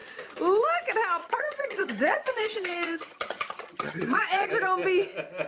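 Wire whisk beating eggs in a ceramic bowl, a fast irregular clicking, under loud vocal exclamations that rise and fall in pitch.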